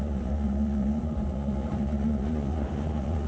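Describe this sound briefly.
A motor vehicle's engine running at a steady pitch as it drives over sandy desert tracks, a continuous low drone.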